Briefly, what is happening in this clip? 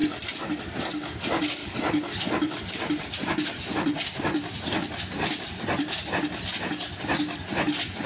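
Old black stationary diesel engine with a large flywheel running at a slow, steady speed.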